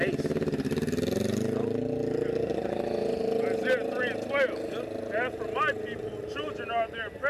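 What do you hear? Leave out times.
A motor vehicle's engine running nearby.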